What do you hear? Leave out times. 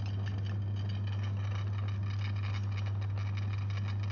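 Electric meat grinder running under load as it grinds frozen ice cream, a loud steady motor hum.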